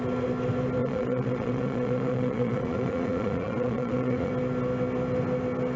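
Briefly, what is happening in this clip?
Engine held at a steady high speed driving a snowblower that is throwing snow, heard from inside the cab. The pitch stays level, with one brief slight dip late on.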